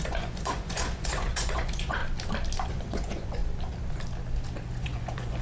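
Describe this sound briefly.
Bernese Mountain Dog eating steak in gravy with kibble from a stainless steel bowl: sloppy, wet chewing and lapping with irregular clicks against the bowl.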